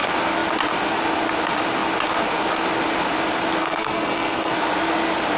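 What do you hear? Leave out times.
Irregular clicking from working a computer, about a dozen short sharp clicks, some in quick pairs, over a steady low hum and hiss.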